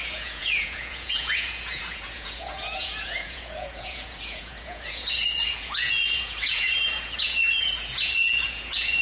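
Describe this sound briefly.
A chorus of many forest birds calling at once, mostly quick chirps sweeping downward.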